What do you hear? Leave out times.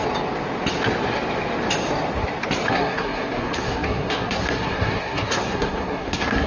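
Automatic jar labeling machine and its conveyor running, a steady mechanical noise with frequent irregular clicks and knocks as the glass jars move along the belt.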